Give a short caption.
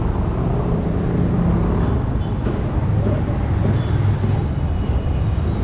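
City street traffic: motorcycles and cars passing on the road, a steady rumble of engines and tyres.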